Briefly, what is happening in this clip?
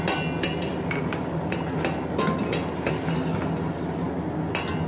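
A metal slotted spoon stirring chicken in a metal cooking pot, clinking and knocking against the pot in irregular strokes.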